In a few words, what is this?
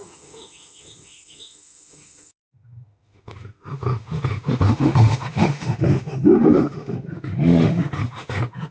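lion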